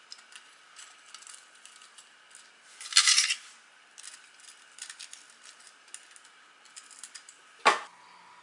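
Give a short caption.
Kitchen handling sounds: wooden chopsticks lifting crisp fried breaded shrimp off the parchment paper liner of an air fryer basket onto a plate, heard as a few short crisp rustles with light clicks.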